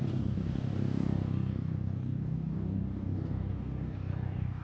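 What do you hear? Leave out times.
Wind and road rumble on an action camera riding with a bicycle climbing a paved street, with a low steady hum that comes and goes. The rushing swells several times along the way.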